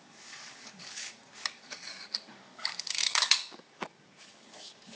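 Utility knife blade scraping and slicing through the seal sticker on a cardboard phone box. There are several scratchy strokes, the loudest about three seconds in, and a few sharp clicks of the box being handled.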